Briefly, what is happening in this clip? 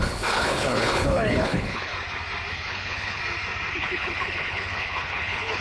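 A steam locomotive.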